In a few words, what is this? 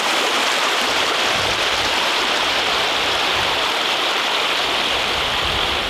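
stream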